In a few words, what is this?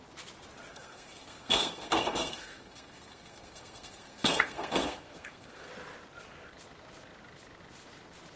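object handling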